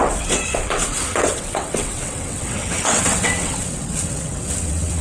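Hands digging and scraping dry soil in a pot to loosen a thuja plant's root ball for repotting: irregular scrapes and knocks, the loudest about three seconds in.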